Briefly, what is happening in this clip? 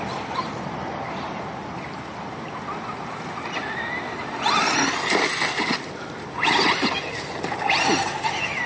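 Small radio-controlled truck driving over dirt and rocks.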